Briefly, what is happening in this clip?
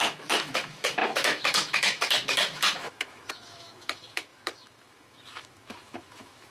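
Knives chopping open pomegranates.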